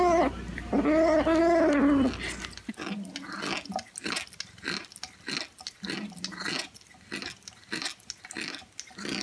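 A cat gives a drawn-out, wavering meow while gnawing on food. From about two and a half seconds in, a different cat chews with its mouth open, making irregular clicking and smacking sounds a few times a second.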